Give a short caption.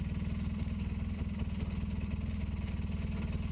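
Polaris RZR 800 side-by-side's twin-cylinder engine running under load on a rough trail, heard from inside the cab.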